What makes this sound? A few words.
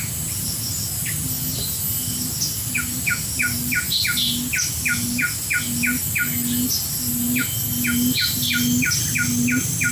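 quail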